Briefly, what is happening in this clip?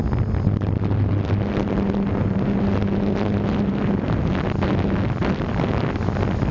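Hexacopter's electric motors and propellers humming steadily, heard from the camera on the drone itself, with a high faint whine above and rough wind buffeting on the microphone.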